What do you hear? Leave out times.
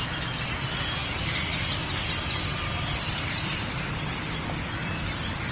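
Many birds chirping and twittering over a steady low outdoor rumble.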